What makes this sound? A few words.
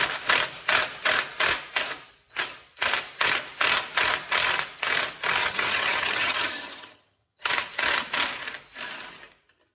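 power tool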